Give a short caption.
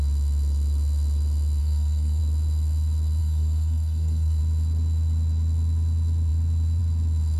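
Ford Mustang's engine running as the car is driven, heard from inside the cabin.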